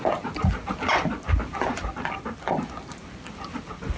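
A dog panting faintly with open mouth, soft uneven breaths a few each second.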